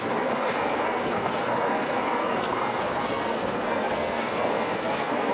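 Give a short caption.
Zillertalbahn diesel railcar running along the narrow-gauge track, heard from on board: a steady, unbroken rush of wheel and rail noise.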